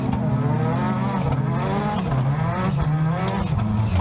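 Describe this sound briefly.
In-cabin sound of a Seat Ibiza 16V Turbo stock car's turbocharged engine racing on a dirt track, its note rising and falling again and again as the driver accelerates and eases off. Sharp clicks and knocks come through throughout.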